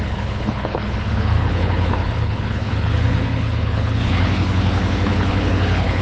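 A 4x4 vehicle's engine running steadily while driving on an off-road dirt trail, its note picking up a little about one and a half seconds in. A couple of light knocks come about half a second in.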